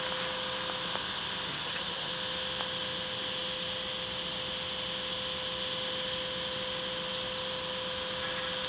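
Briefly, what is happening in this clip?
Steady, unbroken high-pitched insect chorus from the dry grass and scrub, with a faint steady hum underneath.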